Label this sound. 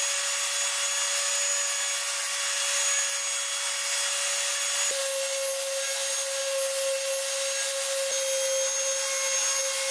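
metal file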